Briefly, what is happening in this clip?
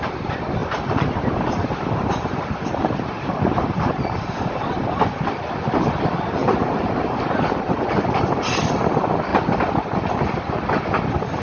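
Rangpur Express passenger train running at speed round a curve, heard from an open carriage window.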